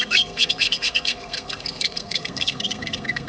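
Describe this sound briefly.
Acetone-wet melamine (magic) sponge pushed hard back and forth over an iPhone LCD's polariser, squeaking in rapid runs of short, high chirps as it scrubs off thick OCA glue residue.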